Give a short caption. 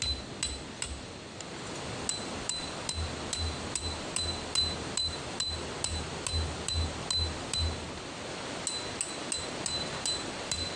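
Hammer driving a metal tent peg into the ground: a few single strikes.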